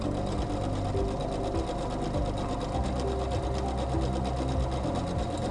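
SINGER C430 computerized sewing machine running steadily at a rapid, even stitching rhythm. It is sewing a dense, elongated satin scallop stitch under the satin stitch foot B.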